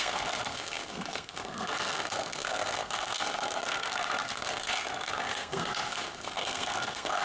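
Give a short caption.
Motorcycle wiring harness being handled and pulled through a metal headlight bucket: irregular rustling of wires and plastic loom, with scattered light clicks and ticks of connectors.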